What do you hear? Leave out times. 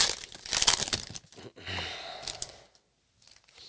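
Foil trading-card pack wrappers being torn open and crinkled in hand, in irregular bursts with short quiet gaps between them.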